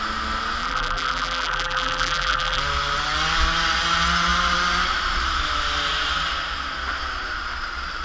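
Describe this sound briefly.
A Polini mini moto's small two-stroke engine, heard onboard, revving up and dropping back again and again as the rider accelerates and backs off, with wind rumble on the microphone.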